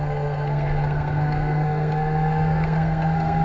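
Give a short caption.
Lotus Elise 111R's Toyota 2ZZ-GE 1.8-litre four-cylinder engine pulling hard under load, its pitch climbing steadily through the revs.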